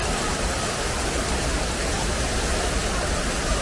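Fountain jets splashing down into a stone basin: a steady rush of falling water.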